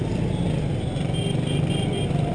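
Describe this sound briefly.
Steady, loud traffic noise of a scooter ride through dense motorbike traffic: the scooter's own engine running, mixed with the engines of the motorbikes around it.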